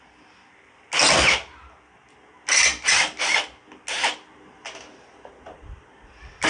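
Mensela ID-L2 brushless cordless impact driver run in reverse on a screw in wood, in short trigger bursts. The first burst is the longest; a quick run of shorter ones follows about three to four seconds in, and a last one comes near the end.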